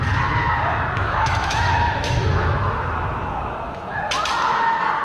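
Kendo fencers shouting long, drawn-out kiai while bamboo shinai crack against each other and against armour, several sharp strikes bunched in the first two seconds and two more near the end, over thuds of stamping feet on the wooden floor.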